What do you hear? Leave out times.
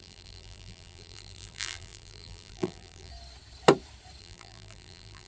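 Bamboo poles being handled and set upright, giving a few scattered light knocks and clicks.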